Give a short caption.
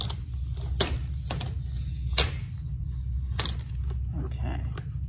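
Single-use adhesive stencil being peeled slowly off a painted wooden board, with irregular crackles and sharp ticks as the film lifts away from the paint.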